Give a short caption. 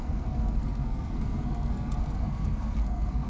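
Steady low rumble of wind and road noise while riding a vintage Peugeot UJ-10 ten-speed bicycle.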